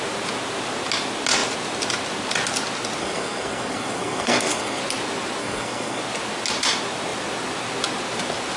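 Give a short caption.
Scattered small plastic clicks and taps as a plastic pry tool pops the antenna connectors off a netbook's Mini-PCIe wireless LAN card and the card is worked loose, over a steady faint hiss.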